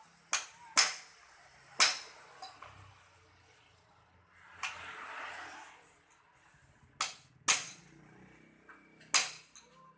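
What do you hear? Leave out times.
Hand hammer striking metal in about twenty sharp, irregular blows, some in quick pairs, during repair of the motorcycle's leaking exhaust.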